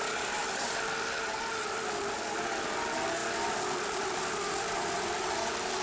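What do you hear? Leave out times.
Several dirt track race cars running laps at speed, their engines rising and falling in pitch as they go past.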